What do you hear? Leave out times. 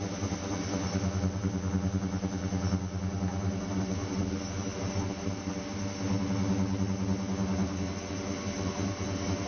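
Ultrasonic cleaning tank running with metal parts immersed: a steady electrical buzz with a high hiss over it.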